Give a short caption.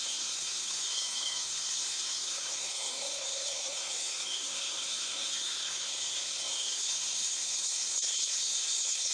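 Horizontal band sawmill running with its band blade cutting lengthwise through a log: a steady high hiss with a faint whine that grows slightly louder as the cut goes on.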